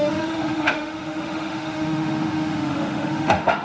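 Komatsu PC200 hydraulic excavator's diesel engine and hydraulics running with a steady hum as it swings and lowers a bucket of mud, with a sharp knock about three and a half seconds in.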